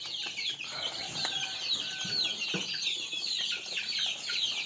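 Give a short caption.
A flock of young native chickens peeping without pause, many short high-pitched falling chirps overlapping, with a few light knocks in between.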